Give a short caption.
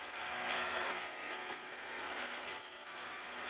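Freight train of covered hopper cars rolling past, a steady rumble and clatter of steel wheels on rail.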